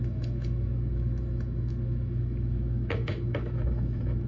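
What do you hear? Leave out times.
A steady low electrical hum from a fan or appliance in the room.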